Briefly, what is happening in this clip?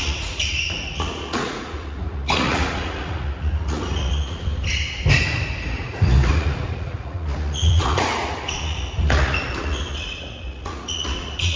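A squash rally: the ball smacks off rackets and the walls at irregular intervals, with a few heavier thuds, and short high squeaks of shoes on the wooden court floor between shots.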